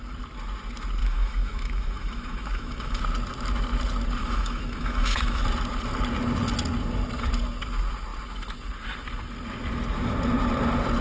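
Mountain bike rolling down a rocky dirt trail: a continuous low rumble of tyres on dirt and air rushing past the camera, with one sharp knock about five seconds in as the bike hits something on the trail.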